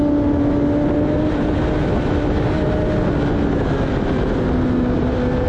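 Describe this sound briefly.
Racing motorcycle engine at high revs, heard from on the bike with wind rushing over the microphone.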